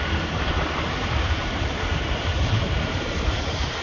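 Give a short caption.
A road vehicle driving, with steady engine and road noise and a thin whine that slowly rises and falls in pitch.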